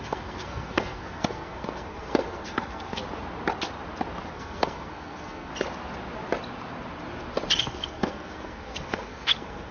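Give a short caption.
Tennis balls struck by rackets and bouncing on a hard court during play: a string of sharp pops and thuds.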